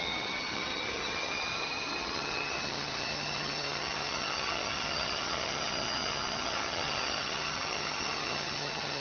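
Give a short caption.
2009 Subaru WRX's turbocharged flat-four making full-throttle pulls on a chassis dyno in fourth gear.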